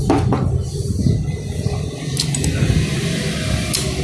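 A few sharp clicks on a laptop, two close together near the start and fainter ticks later, over a low steady hum.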